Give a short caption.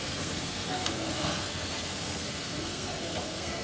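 Kitchenware clinking and knocking a few times while food is dished up.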